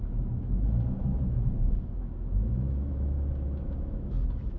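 Low, steady rumble inside the cabin of a Subaru SUV as it is driven slowly over a rough dirt course: engine and tyres running over uneven ground.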